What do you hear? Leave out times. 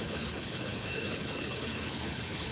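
Canadian Pacific freight train's cars rolling past at close range: a loud, steady rumble and clatter of steel wheels on the rails.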